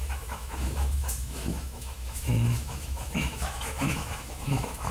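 Dog panting as it wrestles and mouths a large plush toy, with a few short low growls, the loudest about halfway through.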